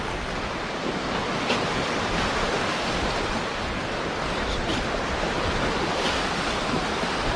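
Baltic Sea waves washing, with wind blowing across the microphone: a steady rushing noise.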